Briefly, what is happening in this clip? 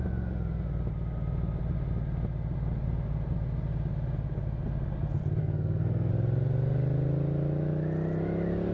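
Ducati motorcycle engine running under way.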